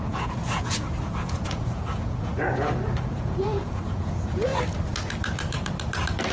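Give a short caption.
A dog panting.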